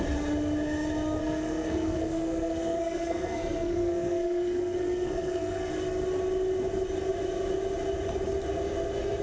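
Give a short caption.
Nose-suspended (tsurikake) traction motors and gearing of Ohmi Railway Moha 225, a Moha 220-series electric railcar, whining under power, heard from inside the car.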